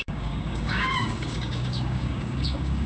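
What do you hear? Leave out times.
Rural outdoor background.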